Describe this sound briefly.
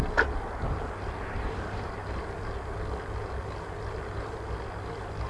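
Wind buffeting and road rumble on a bicycle-mounted camera's microphone while riding, with three sharp clicks spread through.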